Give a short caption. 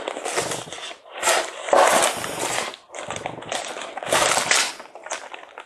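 Plastic packaging wrap crinkling in irregular handfuls as it is pulled and handled.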